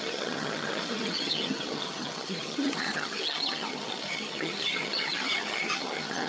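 Birds calling in short, high chirps, scattered many times from about two and a half seconds in, over a steady background hiss.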